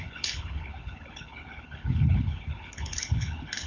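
Handling noises: a sharp click about half a second in, two soft low knocks, then a run of light clicks near the end.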